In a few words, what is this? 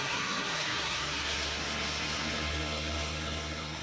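vehicle engine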